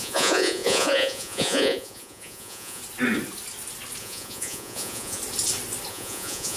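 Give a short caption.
Man coughing in repeated fits from a throat bug that won't let up: bursts of short coughs in quick runs with pauses between, over the steady hiss of running shower water.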